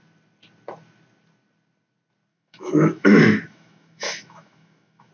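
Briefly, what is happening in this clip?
A man clearing his throat at a microphone.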